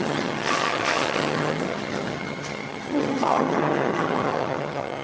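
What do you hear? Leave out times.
Bowling alley sound: bowling balls rolling down the lanes and pins crashing on neighbouring lanes.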